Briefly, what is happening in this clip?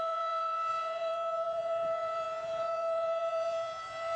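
Federal Signal 2001-DC outdoor warning siren sounding a loud, steady tone during its routine monthly test. The pitch holds without rising or falling while the rotating horn sweeps around, and the loudness rises and falls slightly as it turns.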